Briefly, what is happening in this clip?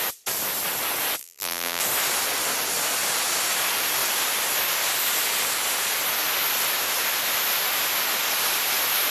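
Optima Steamer steam gun blasting a jet of steam against a brick wall: a loud, steady hiss.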